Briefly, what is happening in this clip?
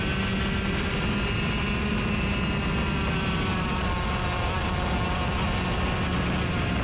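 Go-kart engine at racing speed, heard from on board: its pitch falls as it slows for corners and climbs again as it accelerates out, several times, over a steady low rumble.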